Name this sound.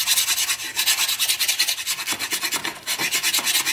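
hand file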